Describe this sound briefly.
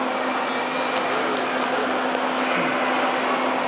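Steady mechanical whir, even and unchanging, with a constant high whine and a low hum under it.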